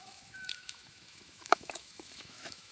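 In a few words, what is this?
bird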